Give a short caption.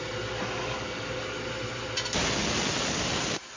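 CM0203B automatic bar chamfering machine running.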